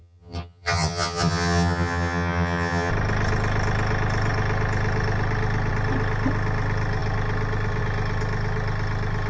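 Kioti CK4010hst diesel tractor engine being cranked about half a second in and catching almost at once, then running steadily.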